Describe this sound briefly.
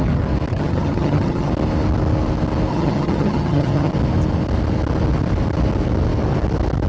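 Aprilia SX125 supermoto's 125 cc single-cylinder four-stroke engine running under way at steady throttle. Its note climbs slowly.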